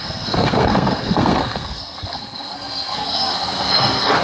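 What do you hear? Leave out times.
Tracked heavy construction machinery, an excavator and a bulldozer, at work: engine noise with a steady high metallic squeal and many sharp clanks. The loudness swells and falls several times.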